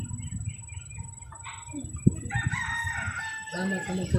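A rooster crows once, a drawn-out call of about two seconds starting around the middle, over a low rumble.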